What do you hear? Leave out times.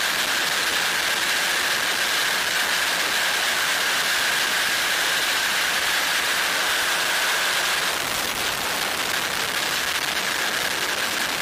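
Engine of a flexwing microlight trike in cruising flight: a steady drone under loud wind rush on the microphone.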